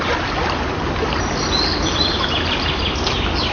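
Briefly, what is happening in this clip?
Outdoor ambience.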